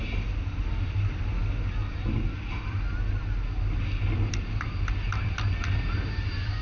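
Steady low wind rumble on the microphone with surf and faint crowd voices. About four and a half seconds in comes a quick run of six sharp clicks, roughly four a second.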